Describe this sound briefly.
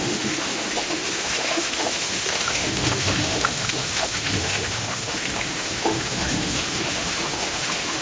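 Heavy rain falling steadily, a dense hiss of countless drops spattering on the wet ground.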